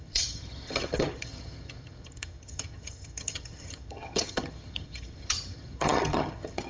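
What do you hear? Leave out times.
A cardboard board-game box being opened and unpacked, with irregular knocks and taps as parts are lifted out and set on the table, along with plastic crinkling and cardboard scraping.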